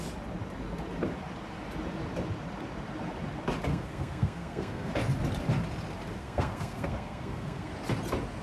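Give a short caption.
Train running at low speed over station pointwork: a steady rumble of wheels on rail, broken by irregular clicks and knocks as the wheels cross switches and rail joints.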